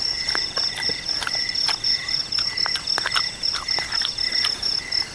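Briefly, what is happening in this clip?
Night chorus of crickets and other insects.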